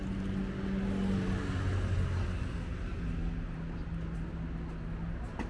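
City road traffic: car engines running with a low, steady hum over a constant rush of traffic noise.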